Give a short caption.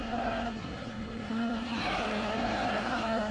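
Can-Am Renegade ATV engine racing under hard throttle, its pitch climbing and dropping over and over as it is revved out, backed off and shifted.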